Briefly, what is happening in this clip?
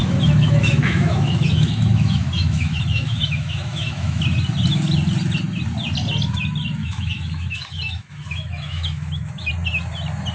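Young Aseel chickens peeping, many short high calls one after another, over a steady low rumble.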